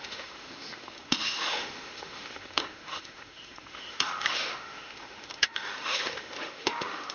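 Long-handled metal ladle scraping and clanking against a large iron kadai as a thick quail fry is stirred, in repeated strokes every second or so with a short metallic ring, over the sizzle of the meat frying.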